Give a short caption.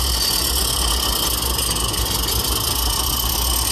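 Regner Lumber Jack live-steam garden railway locomotive running fast under manual control: a steady hiss of steam with a low rumble underneath.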